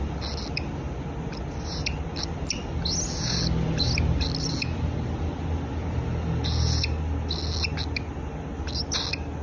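Cockatiel chirping: about a dozen short, high calls at irregular intervals, with a slightly longer one between two and a half and three and a half seconds in.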